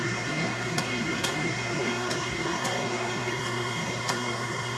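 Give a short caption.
Selco V5-HD vertical baler's 15 HP hydraulic power unit running idle: a steady hum of several held tones, with scattered light ticks and clicks.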